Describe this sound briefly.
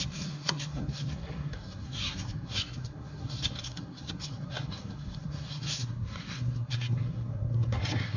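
Plastic air cleaner housing and intake duct being handled and fitted by a gloved hand: irregular light clicks and rustling, over a low steady hum.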